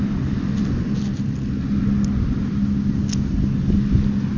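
A steady, low, engine-like drone, with a few light clicks of shells being handled in a pile.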